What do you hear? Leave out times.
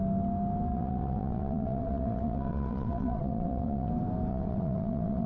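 Honda Civic Type R (FL5) 2.0-litre turbocharged four-cylinder, heard from inside the cabin on a quarter-mile launch.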